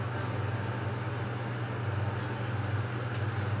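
Electric pedestal fan running: a steady low hum with an even rush of air noise, with a small click about three seconds in.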